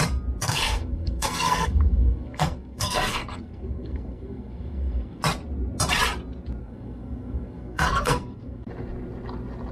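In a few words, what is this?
spatula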